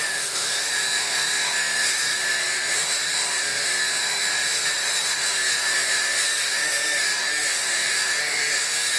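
Milwaukee M12 right-angle die grinder, set to speed 3, spinning a 3-inch flap disc against a rusty brake rotor under light pressure. Its motor whine dips in pitch several times as the disc bites, keeps running without dropping into overload protection, and stops shortly before the end.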